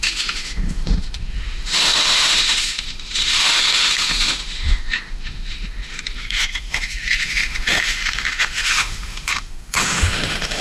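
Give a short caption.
Dry leaves and twigs crunching and rustling in several bursts as they are crumpled and piled into a stone fire hearth.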